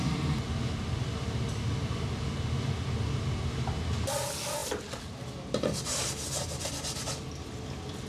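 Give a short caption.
A low, steady kitchen rumble.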